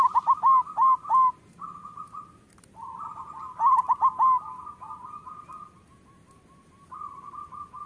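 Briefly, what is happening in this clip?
Zebra doves (perkutut) cooing.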